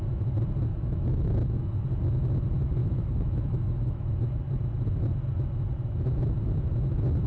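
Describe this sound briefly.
Steady low rumble picked up by an outdoor webcam's microphone, loud and unchanging throughout, with no distinct calls or events.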